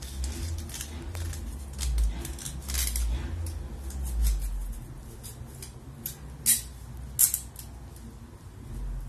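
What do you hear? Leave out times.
A kitchen knife scraping and cutting thin sticks in short, irregular strokes.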